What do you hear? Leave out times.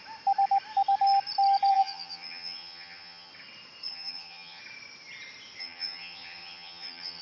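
Morse code radio signal: a steady tone keyed on and off in dots and dashes, sent in several bursts.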